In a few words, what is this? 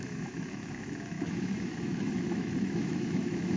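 train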